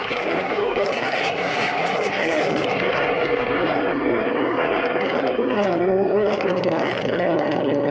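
F-22 Raptor's twin Pratt & Whitney F119 turbofan jet engines, loud and steady with a ragged crackle, as the jet passes low and pulls up into a climb.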